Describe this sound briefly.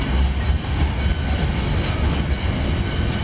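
Freight train wagons, mostly empty steel flat wagons, rolling past: a steady rumble with wheels clicking over the rail joints.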